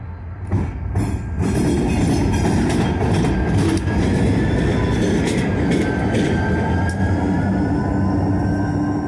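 Six-axle diesel-electric locomotive NYSW 3634 rolling slowly past close by, loud from about one and a half seconds in: the diesel engine runs under steel wheels clicking over the rails, with a thin wheel squeal.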